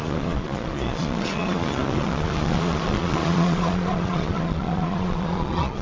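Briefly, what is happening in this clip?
Surf and wind buffeting the microphone.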